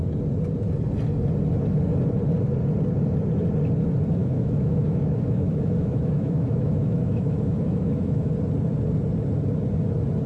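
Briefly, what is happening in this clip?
Steady low rumble of an airliner heard from inside the cabin as it slows along the runway after landing, the noise of jet engines and wheels on the runway.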